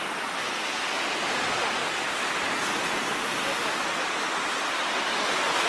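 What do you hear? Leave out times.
Sea surf washing onto a sandy beach, a steady rush of small breaking waves.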